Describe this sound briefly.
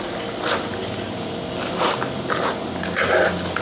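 Metal tongs tossing shredded chicken with chopped lettuce, grated carrot and celery in a large plastic bowl.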